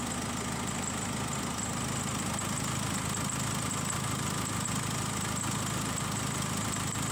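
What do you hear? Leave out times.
Nissan D40 Navara's 2.5-litre four-cylinder turbo diesel idling steadily, heard from over the open engine bay.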